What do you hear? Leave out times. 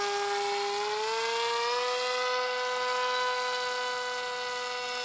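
Paramotor engine and propeller droning overhead.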